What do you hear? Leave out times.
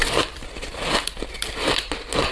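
Close-miked chewing of crushed ice: a dense, continuous run of crackling crunches, with fingers raking through the tub of crushed ice at times.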